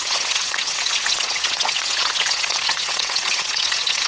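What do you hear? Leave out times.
Small spiced paral fish deep-frying in hot coconut oil.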